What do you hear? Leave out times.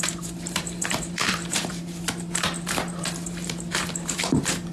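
Tarot cards being shuffled by hand: irregular light clicks and slaps of the cards.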